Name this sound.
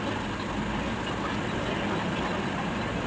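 background noise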